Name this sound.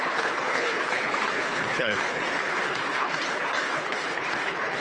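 applause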